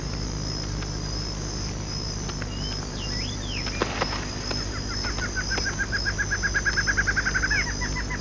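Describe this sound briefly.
Rainforest insect chorus, crickets, as a steady high pulsing trill over a low hum.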